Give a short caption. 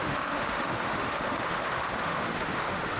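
Honda XRM125 Fi's single-cylinder four-stroke engine running steadily at cruising speed in fourth gear, under a steady rush of wind and road noise on the microphone.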